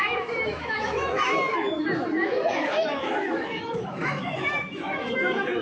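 Children playing and chattering, several voices overlapping.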